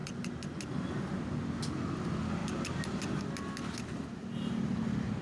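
Steady low engine rumble of a motor running nearby, with two short runs of rapid, sharp high-pitched ticks, at the start and about two and a half seconds in.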